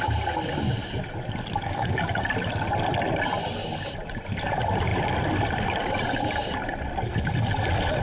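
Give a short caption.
Scuba regulator breathing underwater.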